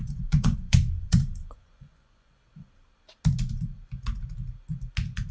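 Typing on a computer keyboard: two runs of quick keystrokes with a pause of about two seconds between them.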